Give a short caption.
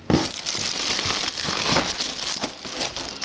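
Plastic-wrapped cardboard boxes being shuffled and lifted out of a cardboard carton: irregular crinkling of cellophane and scraping of cardboard, with several louder rustles.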